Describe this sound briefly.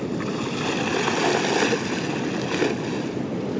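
Shallow water lapping and washing, with wind on the microphone.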